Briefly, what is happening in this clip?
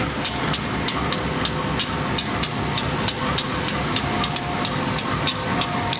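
Railway level-crossing warning alarm sounding.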